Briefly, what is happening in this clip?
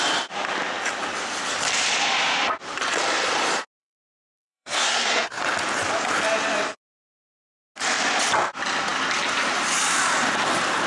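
Ice rink sounds of hockey drills: skate blades scraping and carving the ice, with sticks striking pucks, in a steady, echoing noise.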